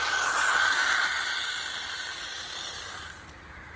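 A bicycle's rear tyre skidding sideways across asphalt in a sliding drift: a long scraping hiss, loudest in the first second, that fades and stops about three seconds in.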